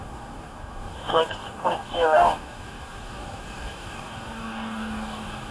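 Three short wordless vocal sounds from a person, a second and a half to about two seconds in. Underneath is the faint steady hum of the model plane's electric motor, swelling a little near the end.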